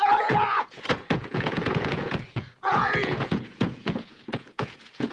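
A man pounding a desk over and over, smashing a row of cigarettes: a rapid, uneven run of hard thumps. He yells at the start and again about two and a half seconds in.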